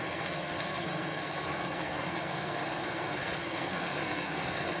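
Kubota DC-105X rice combine harvester running steadily while cutting standing rice: its diesel engine and threshing machinery give an even, unbroken drone.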